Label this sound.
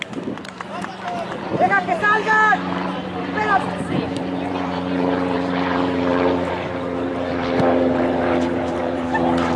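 engine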